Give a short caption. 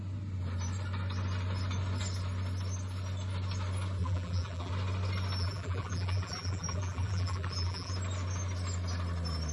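Diesel engine of a Komatsu crawler bulldozer running hard.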